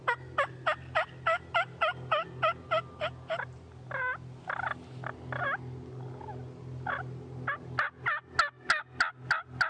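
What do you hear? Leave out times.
Eastern wild turkey calling: a run of about a dozen evenly spaced notes, a few longer wavering notes.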